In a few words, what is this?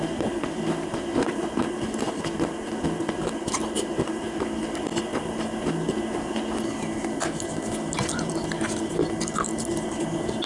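clay eating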